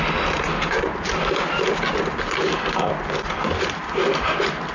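Hands handling a motorcycle carburettor bank and its rubber hoses in the engine bay: light, irregular clicks, taps and rustling as the parts are shifted into position.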